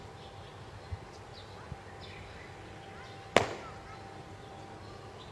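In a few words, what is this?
hand slap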